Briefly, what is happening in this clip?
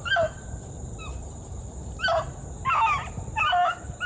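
A pack of beagles baying as they run a rabbit on the scent line.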